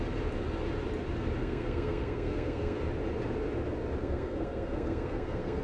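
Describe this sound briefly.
A steady low rumble with a faint held hum.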